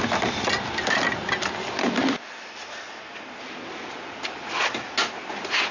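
Paint tins, brushes and spray cans clattering and knocking against each other in a plastic tote as hands rummage through them. After about two and a half seconds this gives way to a low background with a few scattered knocks of plastic crates being handled.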